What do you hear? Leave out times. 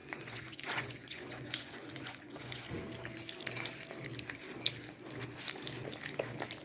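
Several one-month-old American Staffordshire terrier puppies eating soft wet food from a shared plate: a continuous run of small wet smacking, lapping and chewing clicks, over a low steady hum.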